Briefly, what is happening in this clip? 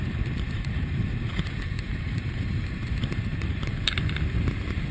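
Wind rushing over the camera microphone on a moving 2001 Kawasaki ZX-6R, with the bike's inline-four engine running underneath at steady cruising speed.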